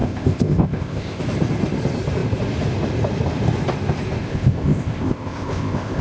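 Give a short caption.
Freight train of open gondola wagons rolling past close by: a steady rumble of steel wheels on the rails, with repeated clacks as the wheels cross rail joints and now and then a high wheel squeal.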